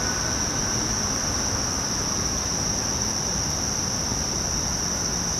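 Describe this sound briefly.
Crickets chirping in a steady, high-pitched night chorus.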